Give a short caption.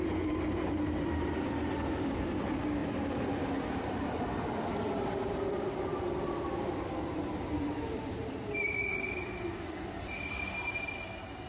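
Red Meitetsu electric train pulling into an underground platform.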